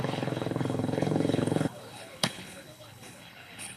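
A motorcycle engine running steadily at idle, cutting off suddenly about two seconds in; about half a second later comes one sharp knock.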